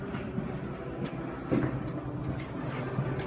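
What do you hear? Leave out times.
Indistinct voices with scattered knocks and clicks over a low steady hum.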